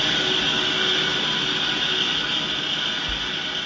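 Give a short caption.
Vertical tuning lathe cutting metal from the inside of a large bronze bell.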